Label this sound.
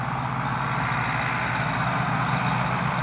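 tractor engine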